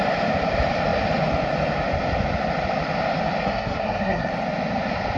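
Steady rumble of a freight train at a distance, fading slightly, with wind buffeting the microphone.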